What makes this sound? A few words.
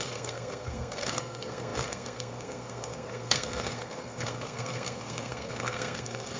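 plastic bag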